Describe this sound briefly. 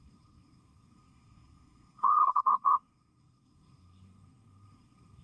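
Zebra dove (perkutut) cooing as a lure call.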